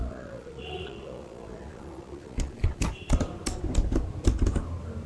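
Computer keyboard typing: light, irregular key clicks, a few at first and a busier run from about two and a half seconds in until near the end.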